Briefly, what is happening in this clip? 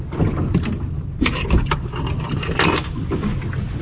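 Steady low rumble of a small fishing boat, with scattered knocks and rustles of handling on the deck.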